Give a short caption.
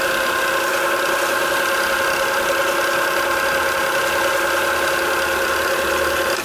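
Nakamichi MR-1 cassette deck fast-winding the tape.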